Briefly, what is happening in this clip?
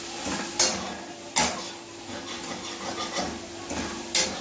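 Soaked soya chunks frying in oil in a kadhai with a steady sizzle.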